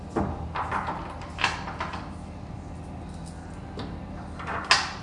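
Wooden wall-bed parts knocking and scraping as a headboard is handled and fitted against the cabinet side: a handful of short knocks and scrapes, the loudest about four and a half seconds in.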